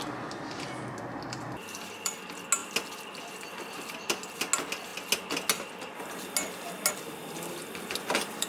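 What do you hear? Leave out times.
Kitchen utensils clinking and scraping against a stainless steel pot and an enamel bowl as instant noodles are stirred and served.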